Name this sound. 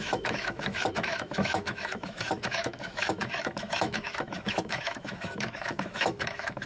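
hand pump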